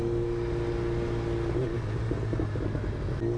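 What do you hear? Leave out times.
Suzuki Hayabusa's inline-four engine heard from the rider's seat while riding at low speed.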